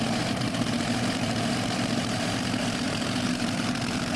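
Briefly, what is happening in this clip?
Supercharged dragster engine running at a steady idle.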